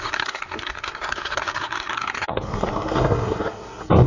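Roces aggressive inline skate wheels rolling over brick paving, a steady crackling rattle. About four seconds in comes a sudden loud thump as the skates land on a low metal-capped rail.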